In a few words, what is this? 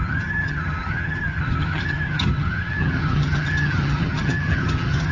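siren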